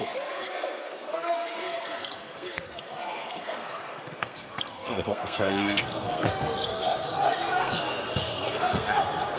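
Game sound from a basketball arena: the ball bouncing on the hardwood court, with a murmuring crowd and faint voices.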